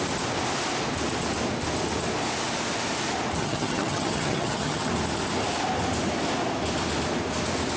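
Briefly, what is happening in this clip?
Trumpf TC500R CNC turret punch press punching sheet steel: a loud, continuous, rapid clatter of punch strokes over the machine's running noise, with a short high chirp late on.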